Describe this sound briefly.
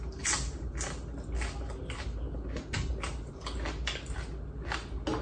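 Close-up eating sounds: two people chewing and biting boiled pork offal and raw vegetables eaten by hand.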